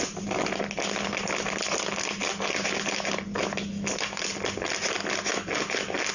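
Plastic packet of Korean powdered mix crinkling and rustling in the hands as it is turned and handled, a dense, irregular crackle.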